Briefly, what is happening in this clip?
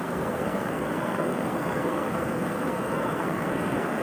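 Paramotor trike taxiing over grass with its Fresh Breeze Monster engine running low.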